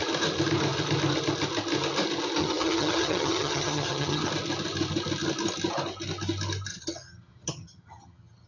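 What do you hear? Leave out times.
Sewing machine stitching the darts of a blouse panel.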